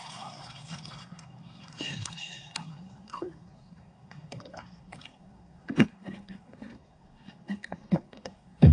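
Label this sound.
pouring water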